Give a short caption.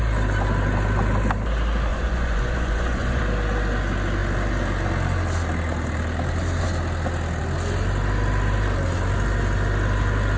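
Heavy diesel engine of earthmoving machinery running steadily, its low rumble swelling and easing at times.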